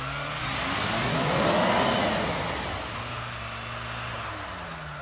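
Off-road 4x4 engines revving under load while a Mitsubishi Pajero Sport is pulled on a tow strap through a deep snow rut, with a rush of tyre and snow churning noise swelling about two seconds in, then a steadier engine drone.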